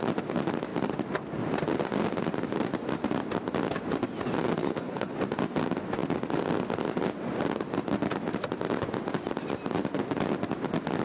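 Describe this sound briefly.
Daytime aerial fireworks.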